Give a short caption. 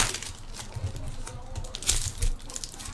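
Foil wrappers of Panini Prizm football card packs being torn open and crinkled by hand, in irregular bursts of rustling with a few louder rips.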